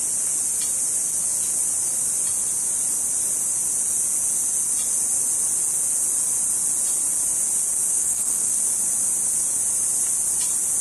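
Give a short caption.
Insects calling in a steady, high-pitched, continuous chorus that grows slightly louder.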